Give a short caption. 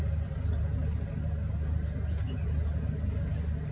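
A ship's engine running with a steady low rumble.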